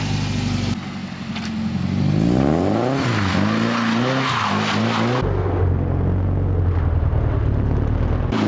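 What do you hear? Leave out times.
Nissan 240SX (S13) engine revving up and down again and again as the car slides around a wet driveway.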